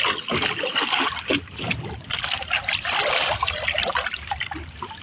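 Sea water trickling and lapping around a small wooden outrigger boat, with scattered small knocks and splashes as a wet handline is hauled in hand over hand.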